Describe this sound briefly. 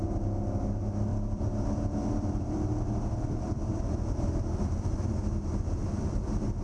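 A 2013 Dodge Challenger SRT8's 6.4-litre HEMI V8 running steadily under way, with road noise underneath.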